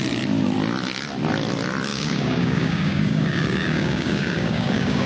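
Motocross bike engines running and revving on the track, a steady drone that rises and falls in pitch.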